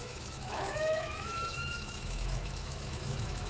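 Sugar syrup bubbling in a small stainless steel pot over a gas burner, a steady low simmering sound as it boils down to a thick, thread-stage syrup.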